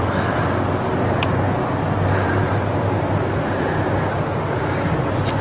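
Steady low background rumble with a faint hum, broken by a few faint light clicks.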